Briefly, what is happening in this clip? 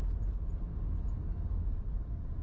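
A car driving on a city street, heard from on board: steady low engine and road rumble.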